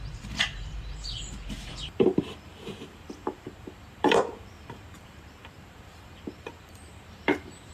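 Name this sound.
birds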